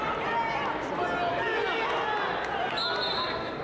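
Gym crowd shouting and talking over one another during a wrestling bout. About three seconds in, a referee's whistle blast lasts just under a second, stopping the action.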